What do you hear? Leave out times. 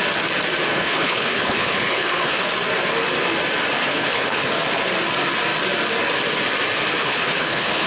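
Rivarossi model Southern Pacific cab-forward steam locomotive running along the track: a steady whir of its motor and gears, with scattered faint clicks.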